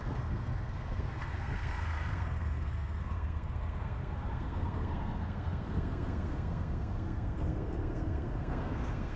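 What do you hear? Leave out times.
Road traffic: a steady rumble of passing vehicles.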